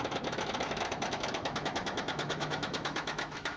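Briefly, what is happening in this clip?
Roller coaster chain lift hauling the train up the lift hill: a loud, fast, steady clatter of the chain and ratcheting anti-rollback.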